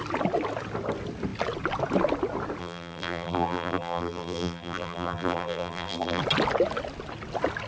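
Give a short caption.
Kayak paddling on calm lake water.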